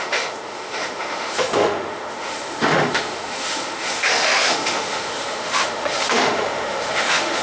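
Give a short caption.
Spot welding on a classic Mini's boot floor.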